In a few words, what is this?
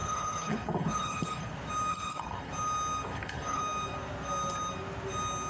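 reversing alarm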